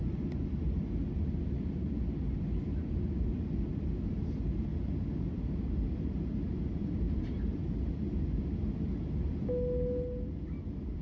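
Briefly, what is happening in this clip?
Steady low rumble inside the cabin of a Boeing 737-800, from its CFM56 engines and the airframe, heard at a window seat over the wing.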